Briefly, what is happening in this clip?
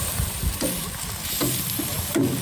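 Beef fillets sizzling on a hot charcoal grill grate, a steady hiss broken by a few sharp clicks and knocks of tongs on the grate.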